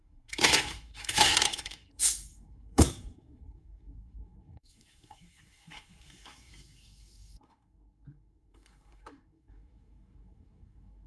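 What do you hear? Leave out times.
Ice cubes dropped into a plastic cup.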